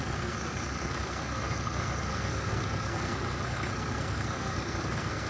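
Tractor-powered Surya paddy thresher running steadily as bundles of paddy stalks are fed into it: the tractor engine and the spinning threshing drum make one continuous, even drone with a steady whine in it.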